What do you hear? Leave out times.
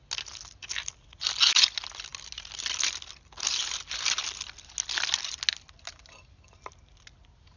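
Broken hard-plastic toy monster truck pieces being twisted and pulled apart by hand: scattered sharp plastic cracks, snaps and clicks.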